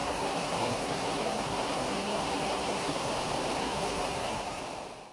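Iguazú Falls' water pouring down close by: a steady, heavy rush of falling water. It dips slightly and then cuts off suddenly near the end.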